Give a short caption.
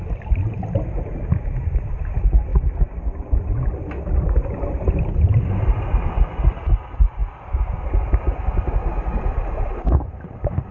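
Muffled underwater water noise heard through a camera's waterproof housing: a low, uneven rumbling and throbbing with scattered faint clicks and crackles.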